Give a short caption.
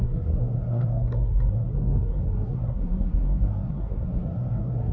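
Scania P410 truck's six-cylinder diesel engine running steadily while driving, with road noise over a low engine drone.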